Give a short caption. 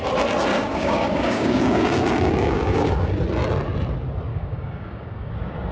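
Military fighter jet's engine roar as it flies past overhead.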